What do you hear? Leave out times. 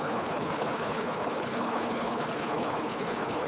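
Steady, unchanging whirring hum of a Taiwan High Speed Rail 700T trainset standing at the platform, its air-conditioning and equipment cooling fans running, with a few faint steady tones in it.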